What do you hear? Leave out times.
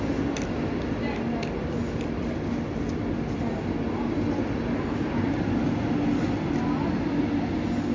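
Israel Railways passenger train rolling slowly past close by along the platform.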